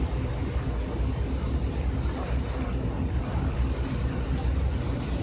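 Ferry engine running with a steady low drone, under the rush of water along the hull and wind buffeting the microphone.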